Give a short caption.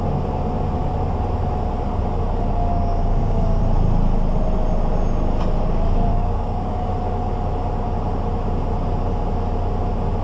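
Inside a moving 1992 MAN SL 202 city bus.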